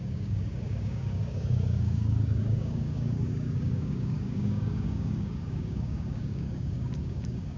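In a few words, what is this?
motor vehicle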